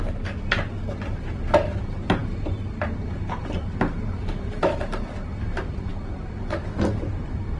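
Irregular light clicks and taps, about a dozen spread unevenly, from a cat scrambling and playing on a carpeted cat tree.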